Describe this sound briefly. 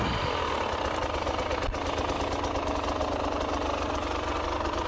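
Husqvarna TE300i two-stroke enduro motorcycle engine idling.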